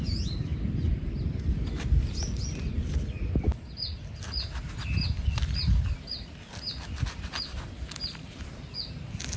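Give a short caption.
A small knife cutting and scraping into the flesh of a halved jackfruit, giving scattered clicks and scrapes over a low rumble.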